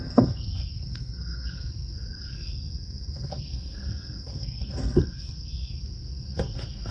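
A Mora knife cutting through rolled noodle dough and tapping onto a wooden cutting board a few times, in short sharp clicks. Under it runs a steady high-pitched insect drone.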